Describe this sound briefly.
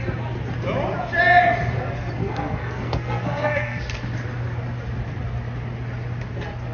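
Ambience of an indoor box lacrosse game: distant shouting voices on and around the floor.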